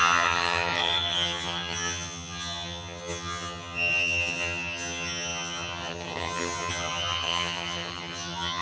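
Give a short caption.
Volleyballs bouncing on a hardwood gym floor.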